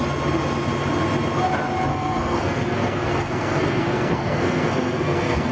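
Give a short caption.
A 1995 Traub TNC 65 CNC lathe running a machining cycle with coolant flooding the work.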